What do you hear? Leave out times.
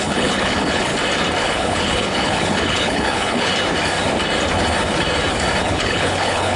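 Miniature steam locomotive chassis running on a stand with its driving wheels off the rails, the coupling rods and valve gear turning and steam escaping, giving a steady mechanical clatter and hiss with regular soft beats.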